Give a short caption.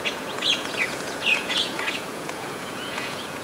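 Wild birds chirping with scattered short calls over a faint outdoor background.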